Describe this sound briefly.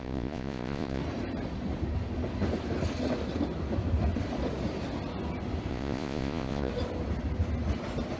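Freight train cars rolling past close by: the loud, steady noise of steel wheels running on the rails.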